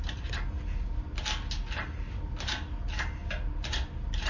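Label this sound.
hand tools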